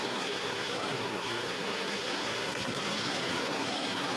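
Jeep Wrangler JL's engine running steadily at low revs as the Jeep crawls over a dirt trail. A few sharp clicks come close together about three seconds in.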